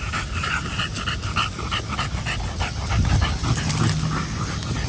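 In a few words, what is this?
dog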